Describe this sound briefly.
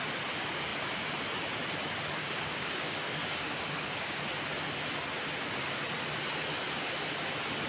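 Chainsaw running at high revs, ripping lengthwise down a wooden plank along the grain.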